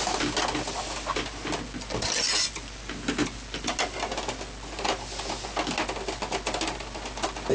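Handling noise from a plastic inkjet printer casing: a brief scrape about two seconds in, then scattered light clicks and knocks as a table knife is worked in behind the printer's plastic side panel.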